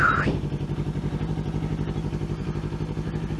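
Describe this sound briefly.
Motorcycle engine idling with a steady, even pulse.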